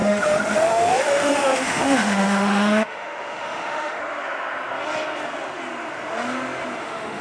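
Rally car engine revving hard through a corner for about three seconds, then an abrupt cut to another rally car's engine, quieter as it approaches along a lane, its pitch rising and falling with the throttle.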